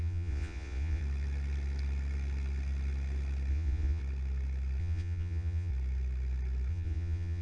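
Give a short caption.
Deutz-Fahr tractor's diesel engine running steadily while driving.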